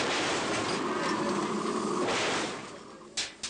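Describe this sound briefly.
Simulated depth-charge attack inside a film-set submarine interior.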